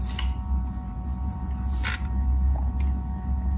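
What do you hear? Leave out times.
Steady low hum, with a few soft clicks and rustles from a baitcasting reel being held and turned in the hand.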